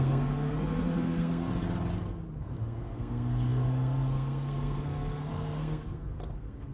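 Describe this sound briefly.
VW Caddy's swapped-in 1.9 TDI PD150 four-cylinder diesel heard from inside the cab, pulling hard.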